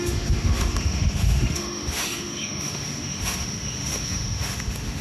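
Insects trilling steadily at a high pitch, fading near the end, with rustling and low knocks during the first two seconds.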